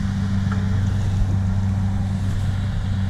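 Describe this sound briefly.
Kubota DC70 combine harvester's diesel engine running steadily while cutting rice, a low, even drone.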